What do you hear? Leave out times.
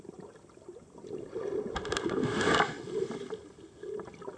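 Water heard from below the surface, muffled: irregular gurgling and sloshing swells with sharp clicks and knocks scattered through.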